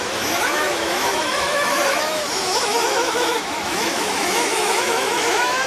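Several 1/8-scale nitro off-road buggies' small two-stroke glow engines revving and backing off as they race, their pitches rising and falling constantly and overlapping. Near the end there is a short high beep, then a brief break in the sound.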